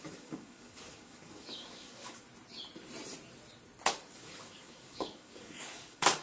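Notebooks set down one by one on a tiled floor: a few light taps, the two sharpest about four and six seconds in. Small birds chirp faintly in the background.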